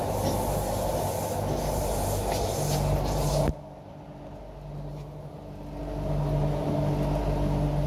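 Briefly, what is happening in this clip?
MTR Island Line Q-Train heard from inside the car as it runs through the tunnel: a steady rumble with a low motor hum.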